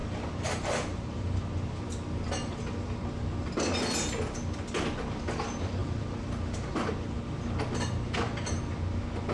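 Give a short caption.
A steady low mechanical hum, with scattered knocks and clicks of handling and tools.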